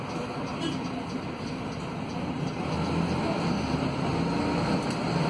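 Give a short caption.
Mercedes-Benz OC500LE city bus heard from inside the cabin: its OM936 six-cylinder diesel idling steadily while the bus waits.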